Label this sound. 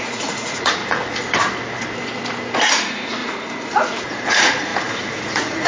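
footsteps and bicycle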